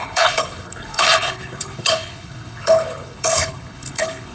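A spatula scraping and knocking browned ground beef out of a frying pan to drain off the grease: a series of sharp, uneven scrapes and taps, several of them leaving a short ringing tone from the pan.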